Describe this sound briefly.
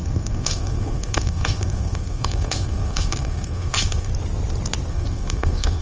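Small campfire of sticks crackling, with irregular sharp pops, a few of them loud, over a low steady rumble.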